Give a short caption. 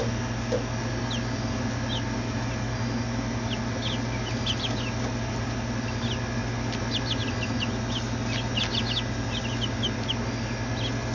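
A group of young chickens peeping and chirping, with many short high cheeps throughout over a steady low hum.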